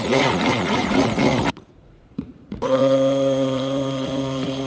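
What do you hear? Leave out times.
Electric stick blender whirring in short bursts in a jug of soap batter.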